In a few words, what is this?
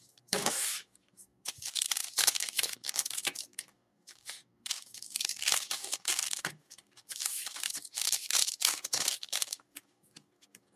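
foil wrapper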